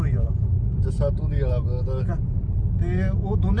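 Steady low rumble of road and engine noise inside a car's cabin, under a man's talking voice.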